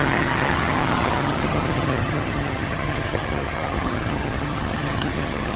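Cars passing on a town street: tyre and engine noise, a little louder in the first couple of seconds.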